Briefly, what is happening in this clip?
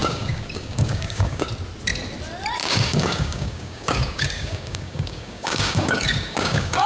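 Badminton rally.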